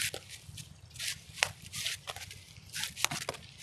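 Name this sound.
footsteps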